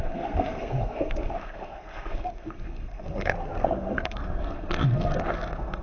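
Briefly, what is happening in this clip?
Muffled underwater sound from a GoPro in its waterproof housing below the sea surface.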